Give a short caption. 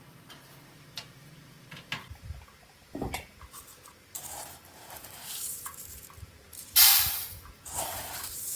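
Dry rice poured into a metal pot in a series of short pours, each a brief rattling rush.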